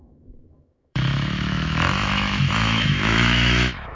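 Dirt bike engine running loud close to the microphone, its pitch rising and falling as the throttle is worked. It starts abruptly about a second in and cuts off just before the end.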